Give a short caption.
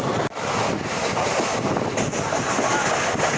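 Running noise of a moving passenger train heard from on board, a steady rush of wheels and rail with wind buffeting the microphone.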